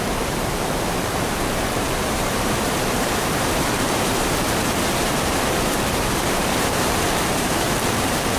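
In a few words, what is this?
waterfall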